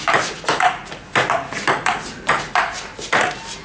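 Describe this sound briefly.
Table tennis rally.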